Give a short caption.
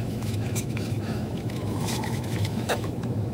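Trading cards being handled and slid against one another: a few faint, short clicks and scrapes over low, steady background noise.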